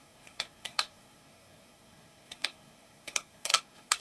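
Sharp plastic clicks from a pistol-grip RC transmitter being handled, its trigger and steering wheel worked, about eight clicks at irregular intervals.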